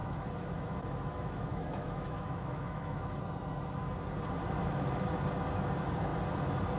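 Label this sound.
hum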